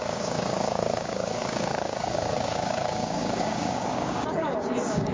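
Police helicopter, a Eurocopter EC135, flying low over the field with loud, steady rotor and turbine noise.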